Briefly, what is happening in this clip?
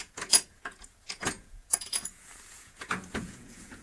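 Metal hand tools and the drawers of a Snap-on Epiq steel tool chest being handled: a quick series of clinks, knocks and clacks.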